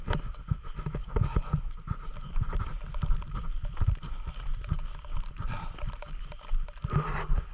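Footsteps of a person in boots moving quickly over wet grass and a gravel road, a steady run of irregular thuds mixed with the handheld camera jostling.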